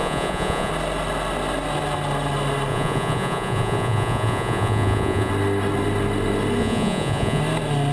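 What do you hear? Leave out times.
Formula Student race car's engine heard onboard: a steady note that drops, is blipped up and down a few times.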